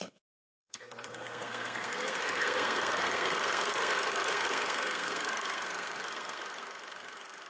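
A button clicks twice, then a fast mechanical rattle, like a small motorised machine running, swells up over a couple of seconds and slowly fades away.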